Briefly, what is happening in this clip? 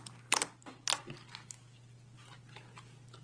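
Thick blue borax glitter slime being kneaded, pressed and stretched by hand, giving irregular sharp pops and crackles as air pockets burst.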